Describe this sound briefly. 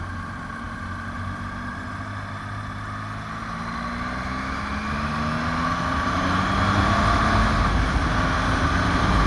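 Motorcycle on the move, heard mostly as wind rushing over the camera microphone at speed.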